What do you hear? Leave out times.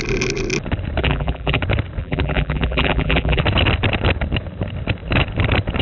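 Steady wind and road noise on a handlebar-mounted camera's microphone as a bicycle rides along a tarmac road.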